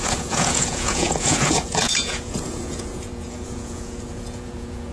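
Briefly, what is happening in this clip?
Metal carburetor parts and hand tools clinking, clattering and scraping against each other and the bench as a Carter WA-1 carburetor is taken apart, in several bursts of handling with quieter gaps between. A faint steady hum runs underneath.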